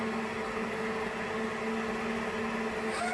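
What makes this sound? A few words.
motor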